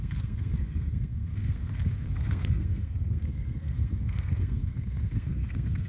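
Wind buffeting the microphone and tyres rolling fast over dirt singletrack on a mountain bike, a steady rumble with a few brief rattles of the bike over bumps.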